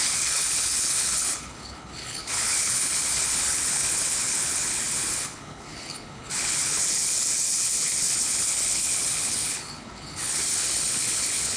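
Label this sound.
spray can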